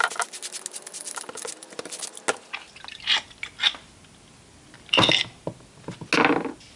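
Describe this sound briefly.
Trigger spray bottle spritzing copper patina solution onto cast metal hammer-head pieces: a run of short sprays and trigger clicks.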